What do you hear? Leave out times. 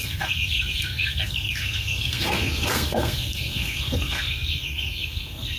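Penned chickens clucking.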